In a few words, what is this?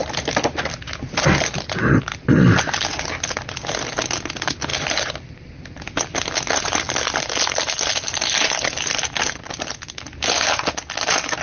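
foil wrapper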